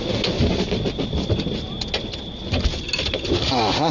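Scattered light knocks and clicks from the filming phone being handled and moved around the boat, over a faint steady high-pitched tone. A brief voice is heard near the end.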